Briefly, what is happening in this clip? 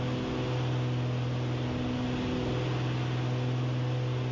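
Beechcraft Baron's twin piston engines and propellers droning steadily, heard from inside the cockpit: a strong, even low hum over a rush of noise.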